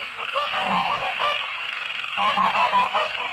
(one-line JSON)
{"title": "Shuishang Ln., Puli Township, Nantou County - Frogs chirping and Goose calls", "date": "2016-04-19 20:11:00", "description": "Frogs chirping, Goose calls, Dogs barking\nZoom H2n MS+XY", "latitude": "23.93", "longitude": "120.89", "altitude": "769", "timezone": "Asia/Taipei"}